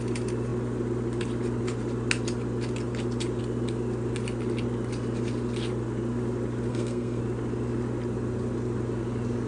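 Titanium Olight S1 Baton flashlight's tail cap being twisted on its threads, giving scattered scratchy clicks that stop about six and a half seconds in: the threads are grainy rather than smooth. A steady low hum runs underneath.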